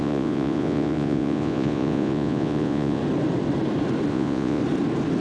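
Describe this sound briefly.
Boeing 737-800's CFM56 jet engines and airframe heard from inside the cabin during the landing rollout, a steady loud roar as the plane decelerates down the runway with the thrust reversers open.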